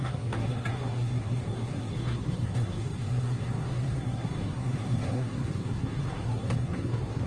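Metal spatula and ladle scraping and clinking against a large wok now and then as an oyster omelette fries, over a steady low drone from the stall's cooking equipment.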